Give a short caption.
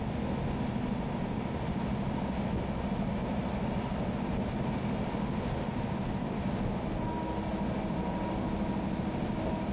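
Steady rumble and rush of an Indian Railways LHB passenger coach running at high speed, heard from inside the coach: wheels on rails under a constant noise.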